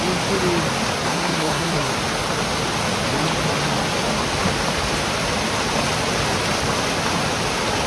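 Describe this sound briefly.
Mountain stream rushing and splashing over boulders in small cascades, growing louder.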